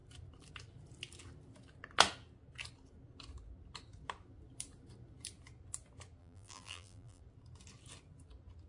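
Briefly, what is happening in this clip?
Slime being worked by hand, giving irregular wet clicks and pops.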